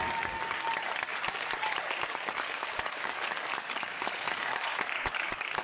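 Audience applauding, with dense, loud clapping throughout.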